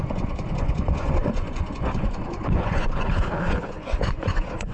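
A small outrigger fishing boat's engine running steadily as the boat travels, with water rushing and splashing along the hull.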